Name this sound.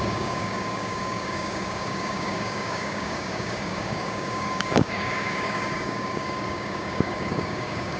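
machinery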